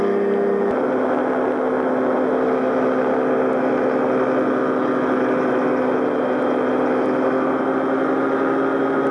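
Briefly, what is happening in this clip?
Gyrocopter's pusher engine running at high power, heard onboard over a haze of wind and rotor noise, during the takeoff run and climb.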